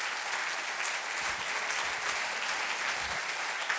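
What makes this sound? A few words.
audience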